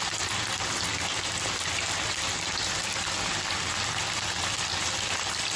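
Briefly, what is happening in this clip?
Batter-coated boneless chicken pieces deep-frying in hot oil in an iron kadai: a steady crackling sizzle.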